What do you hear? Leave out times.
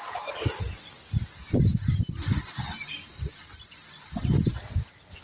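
An African elephant herd close by.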